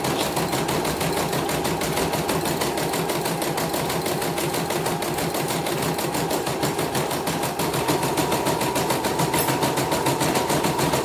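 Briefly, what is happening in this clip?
CNY computerized embroidery machine stitching a test design: the needle runs at a fast, steady rhythm while the hoop carriage moves the fabric.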